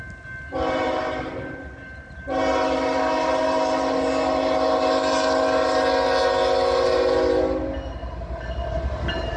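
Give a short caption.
Freight locomotive air horn sounding its crossing pattern.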